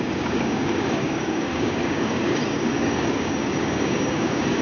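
Pellegrini stone-cutting chain saw running, its chain cutting into the molasse sandstone face: a loud, steady mechanical grinding with a thin, steady high whine over it.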